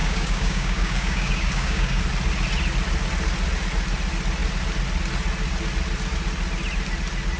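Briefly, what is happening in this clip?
Brainwave-entrainment (binaural-beat) track: steady low droning tones with a fast pulsing beat, under a hiss-like wash of noise, slowly fading out.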